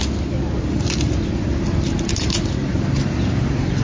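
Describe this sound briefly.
Fresh bamboo shoots being cut with a cleaver and their husks peeled off by hand: scattered sharp clicks and knocks over light crackling and tearing.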